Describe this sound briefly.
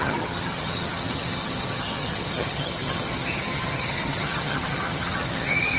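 Outdoor field ambience: a steady, high-pitched insect chorus, with scattered short chirps and calls from other animals over it.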